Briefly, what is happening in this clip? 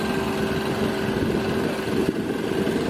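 Steady machine drone: a constant low hum with overtones over an uneven low rumble.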